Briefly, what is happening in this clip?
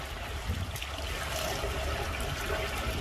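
Shallow, muddy rainwater running and trickling steadily down a concrete drainage channel.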